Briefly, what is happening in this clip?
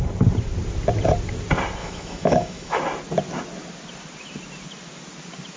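Low rumble and a few knocks from a rifle-mounted scope camera being moved and aimed, with wind on the microphone.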